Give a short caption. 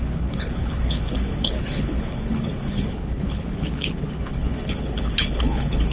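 Close-up eating sounds: a person chewing mouthfuls of rice and omelette eaten by hand, with many short wet mouth clicks and smacks. A steady low hum sits underneath.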